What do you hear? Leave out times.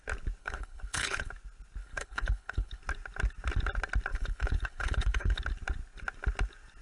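Mountain bike descending rough forest singletrack at speed: tyres on dirt and stones, and the bike rattling with a dense run of irregular knocks over roots and rocks, under a low rumble of wind on the microphone.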